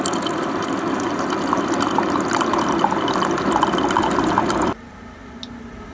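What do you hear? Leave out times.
Keurig single-serve brewer dispensing a hot drink into a ceramic mug.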